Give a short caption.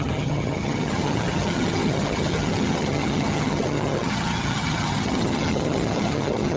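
Small single-cylinder 150cc pit-bike engine powering a mini Jeep.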